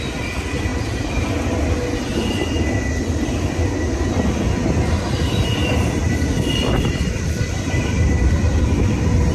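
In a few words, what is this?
freight train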